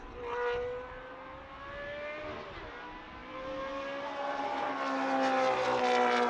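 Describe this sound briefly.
Tyrrell 002's Cosworth DFV V8 racing engine running on track.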